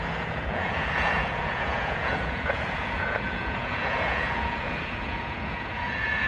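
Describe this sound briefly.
Union Pacific freight train of tank cars rolling along the track: a steady rumble of wheels on rail that slowly grows fainter.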